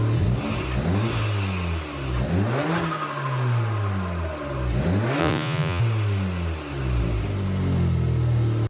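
Audi S3's turbocharged 2.0-litre four-cylinder running and being revved several times, the pitch rising and falling with each blip. There is a loud turbo swish as the throttle closes, made louder by the open cone-filter intake while the stock diverter valve is still fitted. The sound cuts off abruptly near the end.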